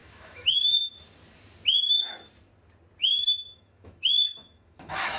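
African grey parrot whistling: four short, loud whistles about a second apart, each sweeping up sharply and then holding. A harsher, noisy call follows near the end.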